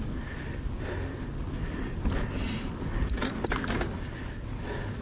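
Low rumble of wind and movement noise on the microphone, with a short cluster of sharp clicks and crackles about three and a half seconds in.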